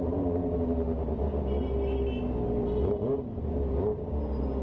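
Kawasaki ZX-25R's 249 cc inline-four through a straight-piped GP exhaust, running at low speed with a steady note. About three seconds in, the revs dip briefly and pick up again.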